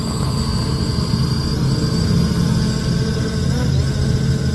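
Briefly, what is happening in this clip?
SG906 Pro quadcopter drone's motors and propellers buzzing steadily with a high whine while it hovers.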